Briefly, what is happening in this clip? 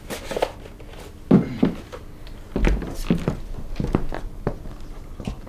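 A few irregular soft knocks and rustles.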